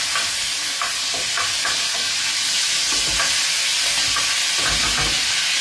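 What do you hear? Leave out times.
Soffritto of garlic, chili and anchovy sizzling steadily in olive oil in a pan, with a wooden spoon stirring and knocking against the pan now and then.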